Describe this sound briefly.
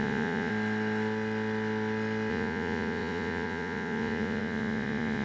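Portable fire pump's engine running unevenly.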